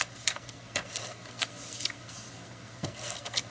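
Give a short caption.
Paper and cardstock being handled on a cutting mat: sliding, rustling and rubbing.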